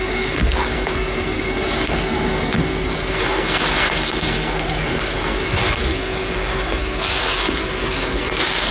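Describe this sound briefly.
Insects chirping in a fast, repeating pattern in the field grass. A few sharp knocks and some rustling from someone walking and handling the camcorder come through over them.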